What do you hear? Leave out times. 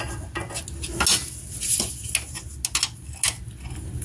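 Hand tools working on a transmission mount bolt: a ratchet and socket extension clicking.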